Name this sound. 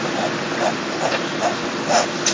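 fountain pen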